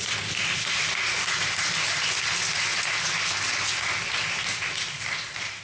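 Concert audience applauding, the clapping fading away near the end.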